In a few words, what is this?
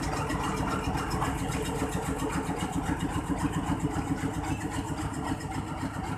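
diesel locomotive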